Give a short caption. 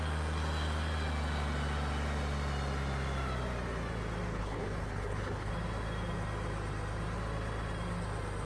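Tractor diesel engine running steadily under load while pulling a disc harrow, heard from the driver's seat.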